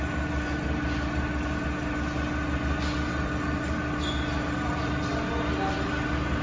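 Powder-coating spray booth running while a powder gun sprays a part: a steady machine drone with a constant mid-pitched hum under an even airy hiss.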